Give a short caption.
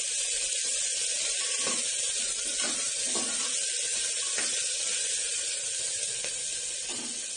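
Sliced onion and ginger-garlic paste sizzling in hot refined oil in a pressure cooker, with a metal spatula scraping and stirring now and then.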